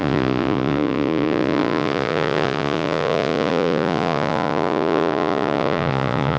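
Vintage race car engine running as the car drives past on the track, its note rising and then falling as it goes by, over a steady low engine hum.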